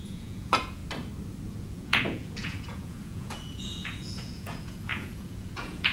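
Snooker balls clacking: a sharp click of the cue ball being struck about half a second in, a louder-sounding ball-on-ball click a little over a second later, then softer knocks as the balls run into cushions and each other.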